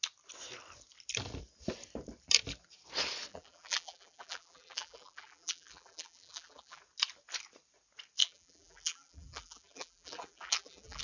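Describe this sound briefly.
Close-miked eating by hand: chewing fish and rice and fingers working rice on a plate, heard as many small sharp crunching clicks with a few dull thumps.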